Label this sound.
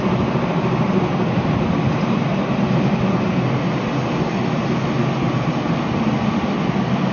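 electric locomotive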